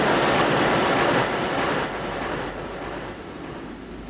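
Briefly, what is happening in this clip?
A thunderclap.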